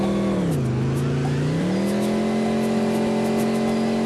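Bus engine running steadily under load; about half a second in its pitch drops sharply, holds low for about a second, then climbs back to its earlier level. Faint light ticks and rattles sound over it.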